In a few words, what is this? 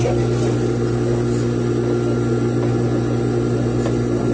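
sewing machine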